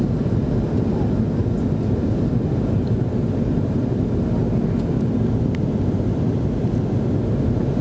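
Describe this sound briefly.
Steady low rumble inside the cabin of a McDonnell Douglas DC-9 airliner on descent: the drone of its rear-mounted Pratt & Whitney JT8D engines mixed with airflow noise, unchanging throughout.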